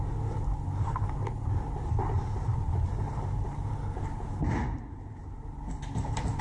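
Movement noise on a body-worn camera as a player walks: a low rumble of footsteps and jostling with small clicks and rattles of gear. One sharp knock about four and a half seconds in, followed by a quieter moment.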